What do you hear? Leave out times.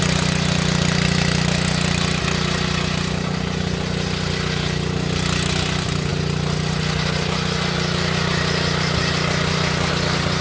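Oshima XD1 mini tiller's small petrol engine running steadily under load as its rotary tines churn dry, grassy soil.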